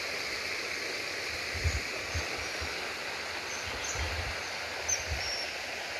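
Outdoor ambience at a still pool: a steady even hiss, with a few faint high bird chirps and several short low thumps of wind or handling on the microphone.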